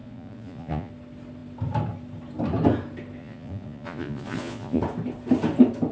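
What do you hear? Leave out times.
Things being put into an open refrigerator: a scattering of short knocks, clatters and rustles as items are set on the shelves and in the door, with a faint steady hum underneath.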